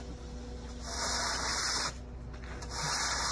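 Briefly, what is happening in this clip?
A screed bar scraping across wet concrete in repeated back-and-forth strokes.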